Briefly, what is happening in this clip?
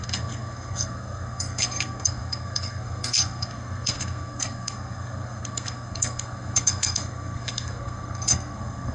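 Small metal puzzle pieces clicking and clinking against each other as they are turned and slid together in the hands: short, irregular, sharp clicks.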